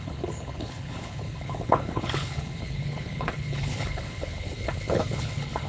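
Hands tossing starch-coated raw potato sticks in a metal bowl: faint soft rustling with scattered light clicks, one sharper click about one and a half seconds in.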